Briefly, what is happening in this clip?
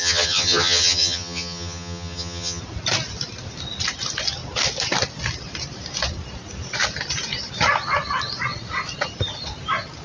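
Irregular light knocks, clicks and rustles from bamboo tubes being handled and set down on dry leaf litter, with birds chirping.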